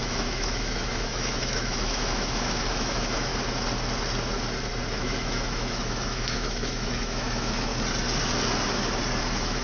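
Downed live power line arcing, a steady electrical hum and hiss. One sharp pop about six seconds in.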